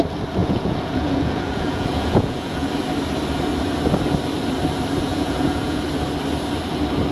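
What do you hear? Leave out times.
Steady wind rush and tyre noise on a bike-mounted action camera's microphone, riding at around 30 to 40 km/h, with a few faint ticks and rattles from the bike.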